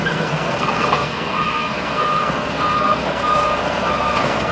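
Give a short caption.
Takeuchi TL250 compact track loader's diesel engine running as the machine drives around, with scattered knocks and rattles.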